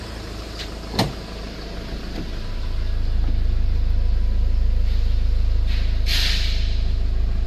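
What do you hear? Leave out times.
Hyundai iLoad's 2.5-litre four-cylinder turbodiesel idling steadily.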